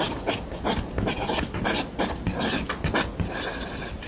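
Irregular scratchy rubbing strokes, about three a second, with a hiss between them.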